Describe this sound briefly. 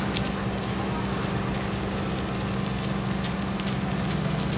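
A motor vehicle's engine running at a steady speed, with a constant low hum, a rushing noise and scattered sharp clicks and rattles.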